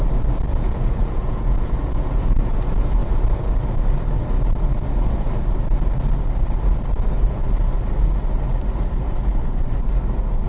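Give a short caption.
Car engine at full throttle heard from inside the car.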